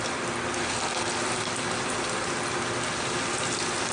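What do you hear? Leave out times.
Breaded puff-pastry pies deep-frying in hot oil in a pot.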